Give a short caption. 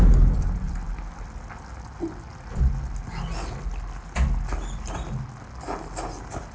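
Close-up mouth sounds of eating a large scallop from its shell: slurping and chewing.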